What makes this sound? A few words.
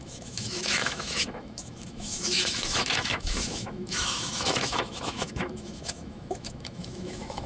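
book pages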